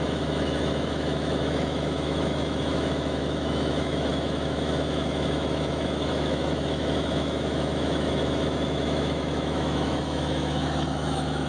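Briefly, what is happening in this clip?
Engine of a pump set running steadily at about half throttle under automatic throttle control, with the pump working near its top pressure. The sound is a steady, even drone that holds unchanged.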